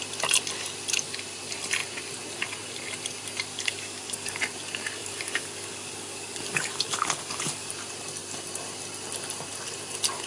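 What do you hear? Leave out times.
Shetland sheepdog dam licking and chewing at her newborn puppy's birth membranes: faint, scattered wet clicks and smacks over a steady low hum.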